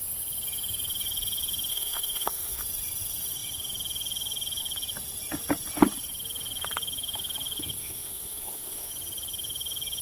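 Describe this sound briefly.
Insects trilling steadily: a constant high whine.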